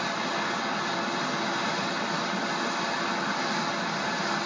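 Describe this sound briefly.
Jet airliner engines running steadily at low taxi power: an even rush with a few steady whining tones over it.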